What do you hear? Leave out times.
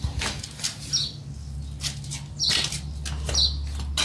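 A steel mason's trowel scraping and clinking against wet sand-and-cement mortar: a run of short, irregular scrapes and taps as mortar is scooped up and packed into a hole in a brick wall.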